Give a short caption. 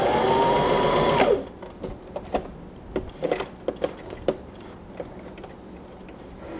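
Brother MZ53 sewing machine stitching a straight seam.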